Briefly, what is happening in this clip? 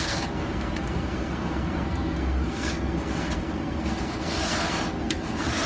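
Handling noise: fishing line and cast-iron weight plates being rubbed and moved over a styrofoam board, with a few short scrapes.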